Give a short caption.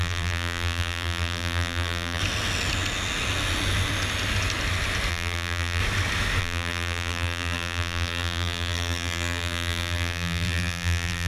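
Wind buffeting the microphone on a moving classic two-stroke Vespa scooter at cruising speed, with the scooter's engine running steadily underneath the wind.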